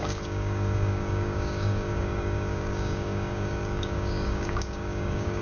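Small electric water pump humming steadily, with a few light splashes and drips as a hand moves through the shallow tank water.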